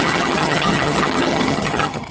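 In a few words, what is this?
yell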